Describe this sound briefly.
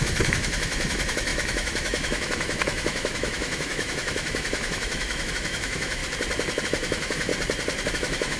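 Helicopter in flight heard from inside the cabin: a fast, steady chop of the rotor blades over a constant rushing engine and air noise.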